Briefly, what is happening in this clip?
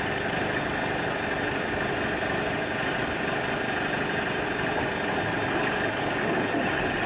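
An engine running steadily throughout.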